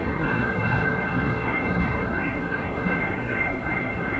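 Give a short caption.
A train going by at close range.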